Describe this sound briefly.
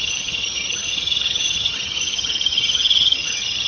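Night insects chirping.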